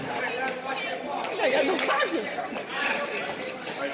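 Overlapping voices of spectators and players chattering in a large gymnasium, loudest about halfway through.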